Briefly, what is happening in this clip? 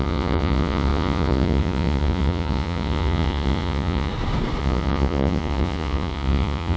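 Honda motorcycle under way at road speed: heavy wind rush over the camera microphone with the engine running steadily underneath.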